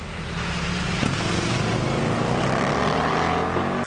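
A motorcycle engine running steadily, growing a little louder over the first second, then cut off abruptly at the end.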